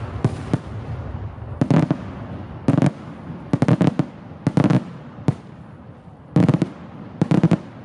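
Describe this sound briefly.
Daytime aerial firework shells bursting.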